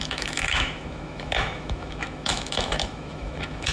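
Shell of a steamed snow crab cracking and clicking as fingers pry off its abdominal flap: a few sharp, irregular cracks, the loudest about three-quarters of a second in.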